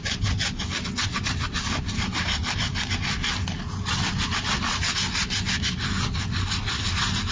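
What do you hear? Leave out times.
Microfiber cloth rubbing over a sneaker's upper, a faint, steady, scratchy rubbing made of many small strokes, wiping cleaning solution off the shoe.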